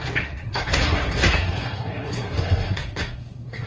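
A small swivel desk chair being handled and moved: a run of knocks and clatter over a low rumble. It is loudest about a second in and fades toward the end.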